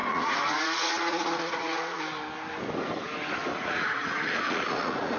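BMW drift car engine revving up and holding high revs for a couple of seconds. Then tyres skid and hiss as a car slides sideways.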